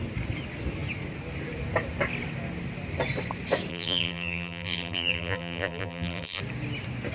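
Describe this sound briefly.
Rose-ringed parakeet calling at its reflection.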